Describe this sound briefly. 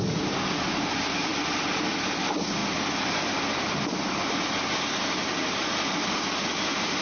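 Sinotruk dump truck's diesel engine and drivetrain running steadily as the truck creeps along in first gear.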